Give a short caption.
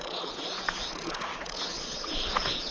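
Stream water running steadily, with the fast clicking buzz of an Orvis fly reel's ratchet as line is wound in on a hooked trout, in two spells.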